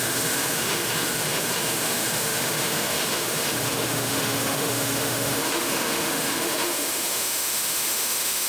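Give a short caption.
A plastic sack of Korean radishes being cut open and the radishes tumbling onto a washer's brush rollers, with rustling and irregular knocks.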